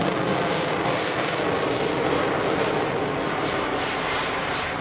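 Engine noise of a jet-boosted Taperwing Waco biplane flying aerobatics overhead: a steady drone that eases off slightly near the end.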